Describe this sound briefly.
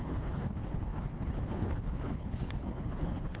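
Motorcycle riding on a gravel road, with a steady rush of wind on the microphone over the engine and tyres on loose gravel.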